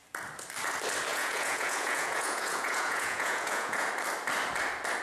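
Audience applauding, starting suddenly about half a second in and then going on steadily.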